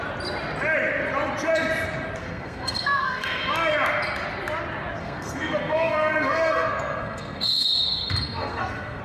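A basketball game in a gymnasium: a ball bouncing on the hardwood court among short knocks and squeaks, under a steady run of raised crowd voices. About eight seconds in comes a brief loud high-pitched squeal.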